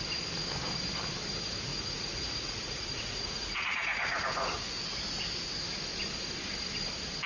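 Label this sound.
bee-eater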